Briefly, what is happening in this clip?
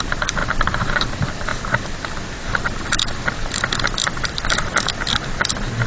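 Gloved hands digging and scraping in powder snow around a snowboard binding close to the microphone: a dense, irregular run of scratchy crunches.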